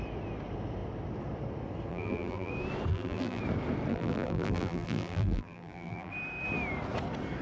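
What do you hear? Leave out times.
Road traffic with cars and buses going by.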